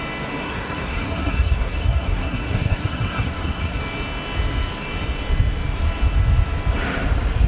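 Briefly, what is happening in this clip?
Boeing 747-8F freighter's four GEnx jet engines running at low thrust as it taxis for departure, a steady whine over jet noise.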